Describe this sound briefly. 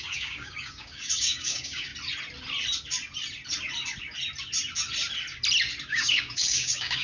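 A group of budgerigars chattering and warbling together: a continuous, busy high twitter with louder squawks breaking through now and then.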